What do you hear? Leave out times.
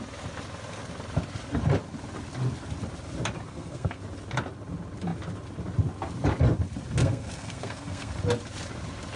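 Kubota Sunshine compact tractor running steadily as it drives through a dry cornfield, with frequent irregular knocks and clatters over the engine noise.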